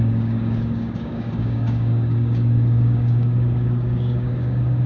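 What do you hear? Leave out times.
Airbus A320 jet engines running, heard from inside the cabin as a steady low drone with a deep hum.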